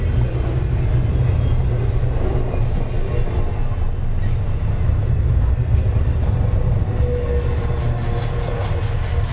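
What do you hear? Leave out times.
Intermodal freight cars carrying semi-trailers rolling past: a steady rumble of steel wheels on the rails with some clickety-clack.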